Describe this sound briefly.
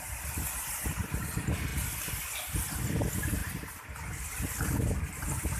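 Wind buffeting the microphone outdoors.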